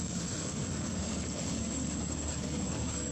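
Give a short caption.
Steady outdoor background noise: a constant high-pitched whine over a broad rumbling hiss, even in level, with no distinct events.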